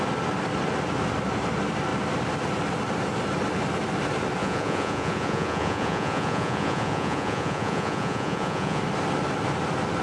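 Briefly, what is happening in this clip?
Cessna 172N Skyhawk's four-cylinder Lycoming engine and propeller running steadily in cruise, heard inside the cabin as a dense, even noise with faint steady tones.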